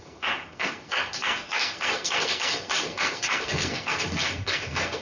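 A small group of people clapping at a few claps a second, fairly faint and slowly dying away.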